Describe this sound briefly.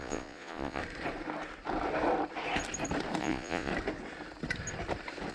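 Mountain bike ridden along a dirt trail.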